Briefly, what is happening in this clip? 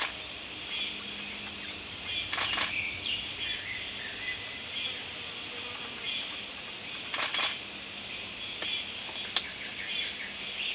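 Woodland ambience: a steady high-pitched insect buzz with many short, faint bird chirps throughout, and about six sharp clicks scattered across it.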